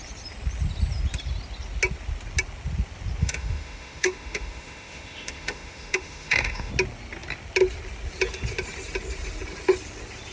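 Scattered sharp clicks and light knocks, about a dozen, from kitchen things being handled at an electric hot plate: an oil bottle and a metal spatula on the plate. The loudest knocks come about four seconds in and again after six seconds.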